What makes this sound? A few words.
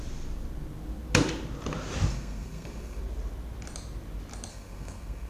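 computer keyboard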